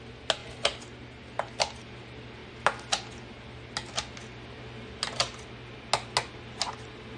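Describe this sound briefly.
Kitchen shears snipping cooked teriyaki chicken thighs into pieces: sharp, irregular clicks of the blades closing, sometimes several in quick succession, over a steady low hum.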